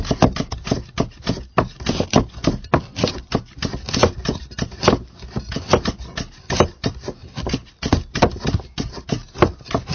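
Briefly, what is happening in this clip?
A meat cleaver chopping shallots on a thick round wooden chopping block: rapid, even knocks of the blade on the wood.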